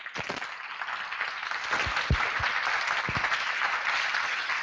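Audience applauding, starting a moment in and building quickly to steady clapping.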